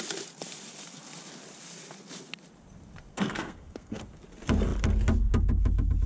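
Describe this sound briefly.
Plastic rubbish bags rustling and crinkling as gloved hands rummage through a plastic wheelie bin.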